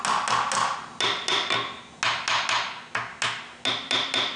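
A hammer tapping on the steel flywheel bolts at the crankshaft flange of a Willys F-head 134 engine, driving them loose to free the flywheel. The taps are light and metallic, each ringing briefly, and come in quick runs of three to five at about four a second.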